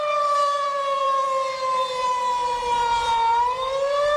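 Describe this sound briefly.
Federal Signal 2001-130 electromechanical outdoor warning siren sounding the attack signal.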